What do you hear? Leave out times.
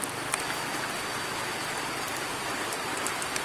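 Wood campfire burning: a steady hiss with sharp pops and crackles scattered through.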